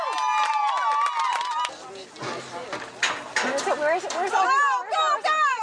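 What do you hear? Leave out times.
Small crowd of spectators yelling and cheering, several high voices holding long shouts over one another.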